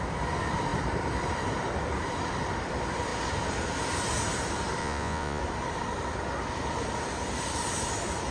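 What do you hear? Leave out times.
JR East E7 series Hokuriku Shinkansen train running through a station without stopping.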